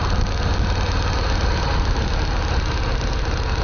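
Harley-Davidson Softail Low Rider's V-twin engine running steadily at cruising speed, its deep exhaust pulses under wind noise on the microphone.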